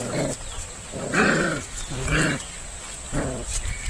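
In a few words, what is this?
puppy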